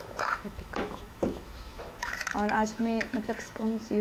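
Plastic screw cap being twisted open on a glass pickle jar: a few short clicks and scrapes in the first two seconds.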